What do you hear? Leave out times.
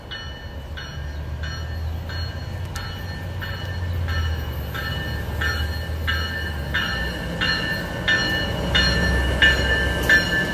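A train running close by.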